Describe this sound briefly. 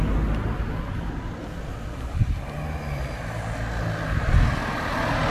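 Road traffic.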